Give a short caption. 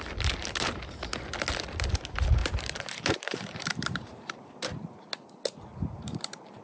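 Plastic wrapping being torn open and crinkled around a flat-packed cardboard smoker box kit.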